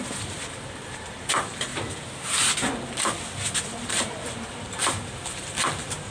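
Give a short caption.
Kitchen knife chopping leafy greens on a round wooden cutting board.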